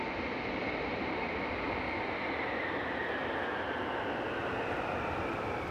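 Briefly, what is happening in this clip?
Boeing E-3A AWACS (707 airframe) with four Pratt & Whitney TF33 turbofans, loud steady jet noise as it lands and rolls out, carrying high engine whines.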